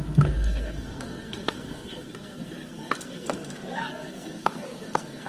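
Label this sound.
pickleball paddle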